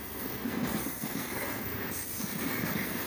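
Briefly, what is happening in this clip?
Freight train of container wagons rolling past, wheels clattering over rail joints with a steady run of knocks.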